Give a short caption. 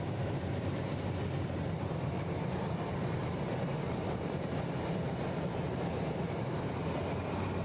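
A steady vehicle engine drone: a constant low hum under a dense, even rumble of noise, with no change in pitch or level.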